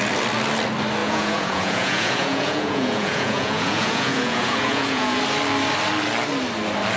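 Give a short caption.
Four-cylinder demolition derby cars' engines revving up and falling back over and over, several at once, over a dense steady din.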